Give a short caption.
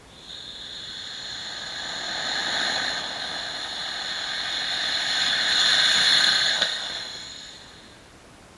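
Homemade solid-fuel rocket motor in a cardboard firework tube burning with a steady, fairly faint hiss.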